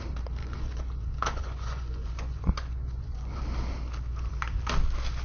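Clear plastic shrink wrap being peeled and torn off a phone box: a run of crinkling and crackling with small sharp clicks, louder for a moment about four and a half seconds in.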